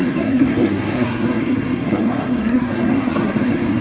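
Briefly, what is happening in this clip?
Siemens B80 light-rail car heard from inside, running on the track and slowing into a station: a steady low rumble of wheels and running gear with a faint high whine and occasional clicks.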